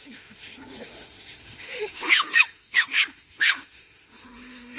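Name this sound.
dog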